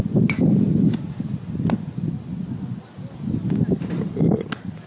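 Indistinct voices, with several sharp clicks scattered through, the strongest a little before the end.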